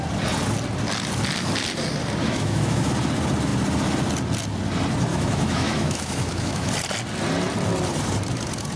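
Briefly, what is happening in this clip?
Engines of several full-size demolition derby cars running together at idle.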